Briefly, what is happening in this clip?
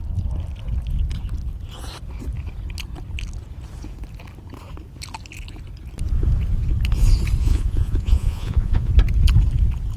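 People chewing and biting into pieces of spicy braised chicken and beef large intestine, with short clicks as chopsticks touch the bowls.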